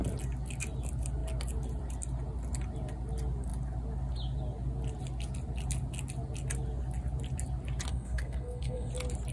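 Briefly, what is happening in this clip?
A tabby cat chewing wet food from a plate: a faint, steady run of small wet clicks and smacks, with an occasional sharper click. Faint bird chirps sound now and then behind it.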